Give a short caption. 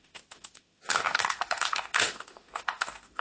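Kinder Joy egg's foil wrapper crinkling and tearing as it is peeled off by hand, in irregular bursts, with clicks and knocks of the plastic egg capsule being handled and snapped open.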